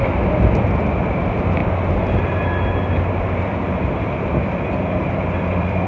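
Street traffic passing close by, cars and SUVs giving a steady rumble, mixed with the hum of a two-car Siemens light-rail train at the stop.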